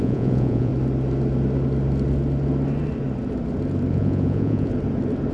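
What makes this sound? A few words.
car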